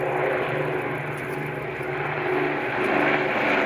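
Avro Lancaster bomber flying past, its four Rolls-Royce Merlin piston engines droning steadily with a slow pulsing beat.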